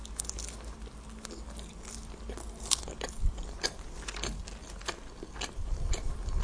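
A close-miked bite into a shawarma wrap, then chewing with many short crisp clicks and crunches throughout.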